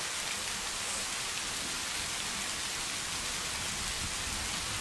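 Steady rain falling, an even hiss without distinct drops or breaks.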